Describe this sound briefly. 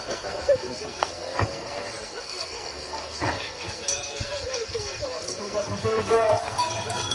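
Outdoor crowd of spectators talking and calling out over one another, with a bell ringing now and then.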